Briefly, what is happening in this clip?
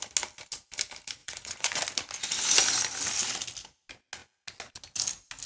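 Loose Lego-compatible plastic building bricks clattering as they are tipped out of a clear plastic bag onto a table and spread by hand.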